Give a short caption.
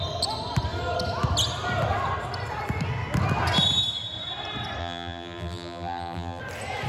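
A basketball game in a large gym: a ball bouncing on the hardwood court and sneakers moving, under the continuous voices of players and spectators.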